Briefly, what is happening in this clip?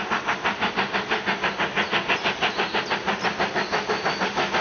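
Steam tank engine Taff Vale Railway No. 85 passing close by, its carriages rolling and clattering over the rail joints.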